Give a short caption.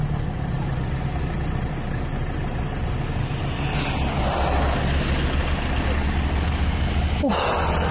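A steady low hum.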